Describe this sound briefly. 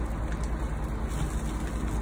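Yanmar mini excavator's diesel engine running steadily as it digs.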